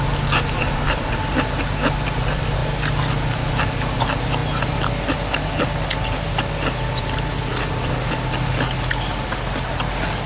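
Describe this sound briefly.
Close-miked chewing and eating: a person biting and chewing fresh raw vegetables and noodles.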